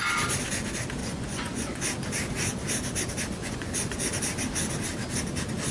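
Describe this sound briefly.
Pencil lead scratching faintly on paper in many short sketching strokes.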